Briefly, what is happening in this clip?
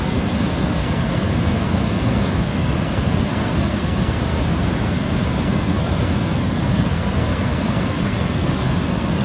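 River water rushing over a low stepped weir and through rapids, a steady, full rushing that does not let up.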